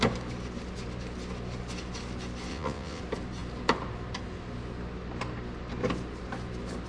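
Scattered light clicks and knocks of a screwdriver and plastic parts as the air filter box lid is fitted and screwed down, a few sharper taps among them, over a steady low hum.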